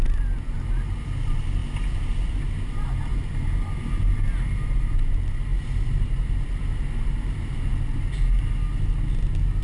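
Steady low rumble of a truck driving slowly, with wind buffeting the microphone of a camera strapped to the outside of the truck.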